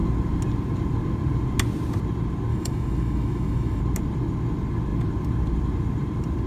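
A few sharp, isolated metal clicks of a lock pick working the pins of a six-pin Medeco original mortise cylinder, the loudest about two seconds in, over a steady low hum.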